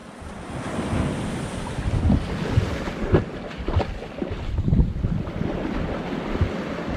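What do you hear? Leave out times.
Small waves breaking and washing up the sand at the shoreline, with wind gusting on the microphone.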